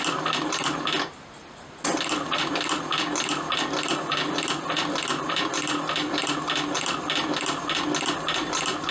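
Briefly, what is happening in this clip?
Old black Singer industrial sewing machine stitching leather.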